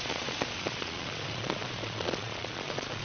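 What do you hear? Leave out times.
Heavy rain falling, with a dense hiss and many close drops ticking steadily.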